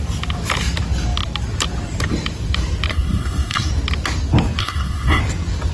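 Hard plastic parts of a toy auto rickshaw clicking and creaking as they are pressed together by hand. There are scattered sharp clicks, the loudest a little under three and a half and about four seconds in, over a low steady hum.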